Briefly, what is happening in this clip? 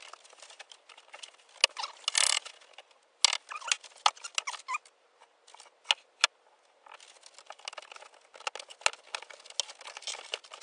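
Sped-up workshop handling sounds as pine window-frame bars are fitted together: scattered light clicks, taps and wooden knocks.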